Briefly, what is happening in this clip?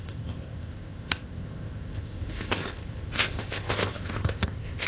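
Silver foil zip-lock pouches crinkling as they are handled and turned over, in several bursts of dense crackling rustle with quieter gaps between.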